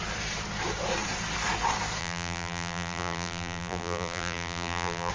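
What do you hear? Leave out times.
Chickpea curry masala sizzling in a non-stick pan as a spoon stirs and scrapes through it, with a few sharp knocks of the spoon on the pan.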